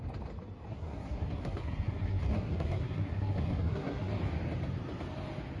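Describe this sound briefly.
JR Shikoku 2700-series diesel limited express train passing close by at speed, its wheels clattering over the rail joints.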